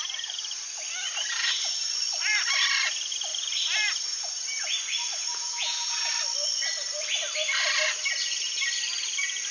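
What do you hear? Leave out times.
Many birds chirping and calling together in a busy chorus of short chirps and trills over a steady high insect drone.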